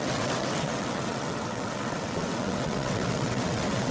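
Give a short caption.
Gentle sea waves breaking and washing up over a sandy shore with scattered rocks.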